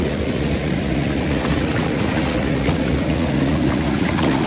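Steady rushing rumble of water pouring over a low weir into a shallow pool.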